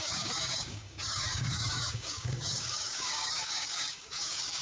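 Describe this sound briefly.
Angle grinder cutting clay brick, a harsh high-pitched grinding that breaks off and starts again many times.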